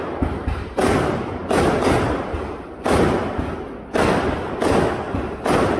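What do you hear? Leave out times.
Fireworks display.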